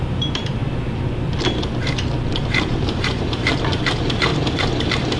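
1952 Singer 301 sewing machine stitching slowly, well below the motor's top speed: a low motor hum under a steady clicking of the stitch mechanism at about four stitches a second, which starts about one and a half seconds in after a few scattered clicks.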